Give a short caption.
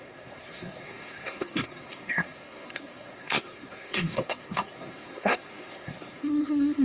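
Scattered sharp clicks and clacks of hard plastic craft tools being handled and set down on a cutting mat, as a clear acrylic stamp block with its stamp is picked up and put away.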